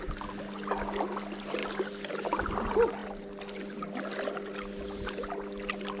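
Kayak paddle strokes: the blade dipping and splashing, with water dripping off it and a sharper splash about two and a half seconds in. A steady low hum runs underneath.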